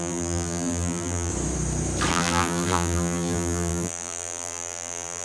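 Brief splashing of river water beside a canoe about two and a half seconds in, over a steady high drone of insects.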